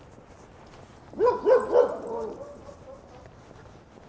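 A small dog barking three quick times, about one and a half seconds in.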